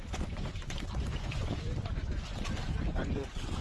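Fishing boat's engine running with a steady low rumble, wind buffeting the microphone, and frequent wet slaps and knocks of fish being picked out of the catch pile on deck.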